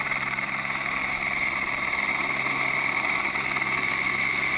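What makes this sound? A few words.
helicopter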